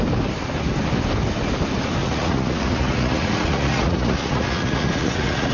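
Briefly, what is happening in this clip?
An intercity bus's rear-mounted engine running under load close by, over steady wind and road noise.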